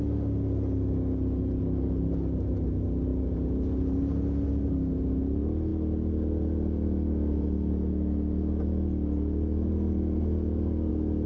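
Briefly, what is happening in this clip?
Polaris RZR side-by-side's engine running as it drives slowly along a rough trail. Its pitch rises and falls gently with the throttle over a steady low rumble, heard from inside the open cab.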